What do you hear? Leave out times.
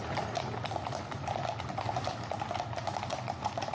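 Hooves of several carriage horses clip-clopping on an asphalt road as horse-drawn carriages pass one after another, a dense, unbroken clatter of hoofbeats.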